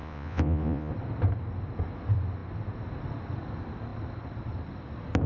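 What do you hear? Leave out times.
Distant fireworks going off.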